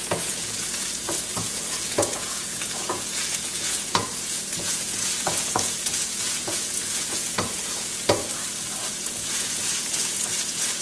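Chopped onions sizzling in oil in a stainless steel pan, being sautéed over raised heat to brown. A wooden spatula stirs them, scraping and knocking against the pan at irregular intervals over the steady sizzle.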